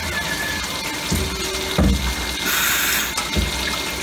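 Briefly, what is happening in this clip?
Star SST-16 CNC Swiss-type lathe cutting stainless steel tubing under flood coolant, with coolant splashing and hissing throughout.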